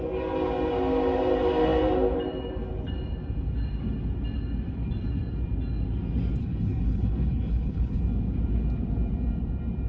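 Locomotive horn sounding one long blast of about two and a half seconds, then the low rumble of a train rolling through the crossing, with steady high ringing tones above it.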